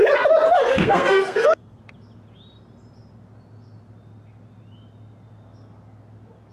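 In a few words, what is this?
laughter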